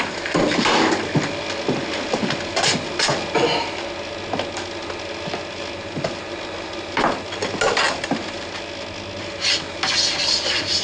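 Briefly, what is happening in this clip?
A few sharp knocks and bumps of a chair and people moving.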